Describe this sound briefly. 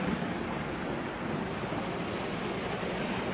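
Steady rushing of flood water, an even noise with no breaks.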